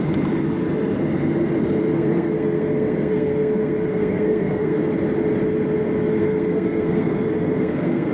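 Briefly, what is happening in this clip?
Cabin noise of a Boeing 737-800 taxiing, heard inside the cabin: its CFM56 turbofan engines running at taxi power as a steady, loud rumble, with a humming tone that comes and goes.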